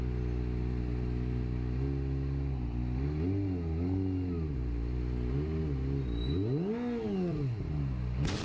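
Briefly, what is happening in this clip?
Kawasaki ZX-25R's inline-four engine running at low revs in crawling traffic, with throttle blips that rise and fall in pitch.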